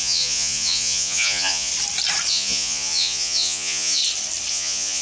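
A hand stirring mustard and poppy seed paste into water in a steel bowl: wet swishing and squelching, with a few sharper splashes about one and a half to two seconds in.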